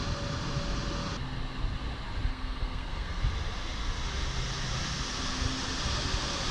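Steady rushing and splashing of a waterfall pouring down artificial rock. The sound changes abruptly about a second in and grows louder and hissier toward the end.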